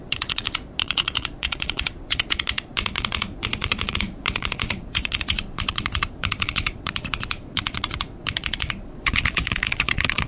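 Typing on a custom 40% mechanical keyboard (Jacky Lab hǎitún40) with DK Creamery Cookies n' Cream linear switches on a PC plate and GMK Noel keycaps. The keystrokes come in quick bursts with short pauses between them, and there is a longer pause shortly before the end.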